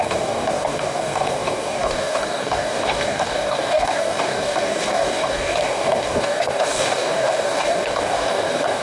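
Car's turn-signal indicator clicking steadily in the cabin, about two clicks a second, over the low hum of the engine as the car slows to a stop.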